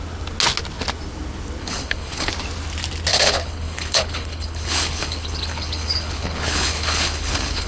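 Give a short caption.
Scattered handling sounds: sharp clicks and knocks.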